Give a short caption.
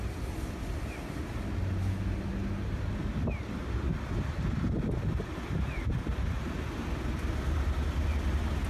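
Street traffic noise.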